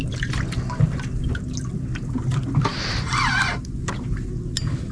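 Water lapping and dripping against a small boat's hull, with scattered small clicks over a low steady hum.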